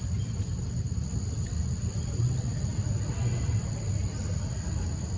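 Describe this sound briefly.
Steady high-pitched insect chorus droning without a break, over a low rumble, with a few faint clicks and short chirps.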